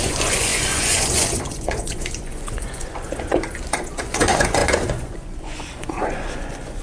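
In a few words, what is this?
hose water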